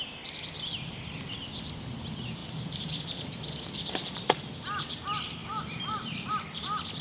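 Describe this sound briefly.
Wild songbirds chirping and twittering throughout, with a couple of sharp clicks of metal camping gear being handled.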